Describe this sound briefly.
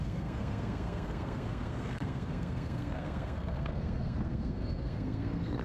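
Road traffic heard from a moving bicycle: motor vehicles running close by under a heavy, steady rumble of wind on the microphone.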